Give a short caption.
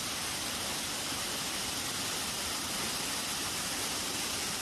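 Mountain waterfall running high, with a lot of water pouring over rocks.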